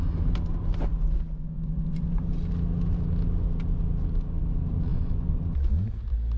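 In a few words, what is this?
car engine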